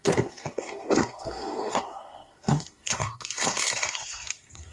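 A clear plastic bag holding plastic miniature sprues crinkles, and cardboard packaging rustles, as they are handled and pulled from the box. A few sharp clicks and knocks are scattered through it, with the densest crinkling about three and a half seconds in.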